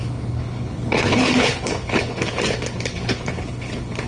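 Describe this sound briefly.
Hands spreading and patting dry paper bedding in a glass mouse tank.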